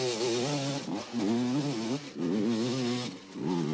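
Dirt bike engine revving hard as it climbs a steep slope, in four bursts. Its pitch rises and falls with the throttle, and it dips briefly between bursts.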